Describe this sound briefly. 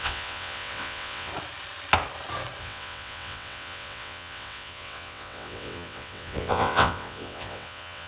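Sweet potato leaves sizzling in a stainless steel pot.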